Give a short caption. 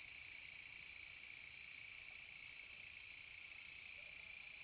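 Insects in grass shrilling in a steady high-pitched drone.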